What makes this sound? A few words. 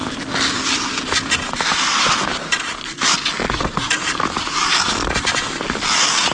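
skis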